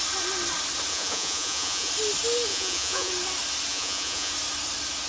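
Steady steam hiss from LMS Black Five 4-6-0 steam locomotive no. 5428 as it moves off slowly, with steam escaping low at the cylinders.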